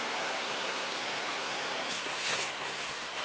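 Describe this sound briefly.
Steady hiss throughout.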